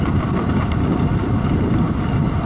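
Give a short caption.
Bicycle riding along a paved path.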